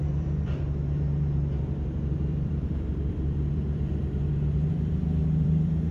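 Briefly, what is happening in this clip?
A Cat 6020 hydraulic mining shovel and a mining haul truck working under load make a steady, heavy machine drone.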